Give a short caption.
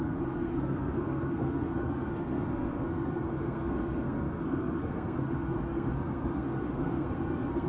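Cabin noise aboard a Boeing 737-800 in flight: the steady drone of its CFM56-7B turbofan engines and rushing air, with a faint constant whine above it.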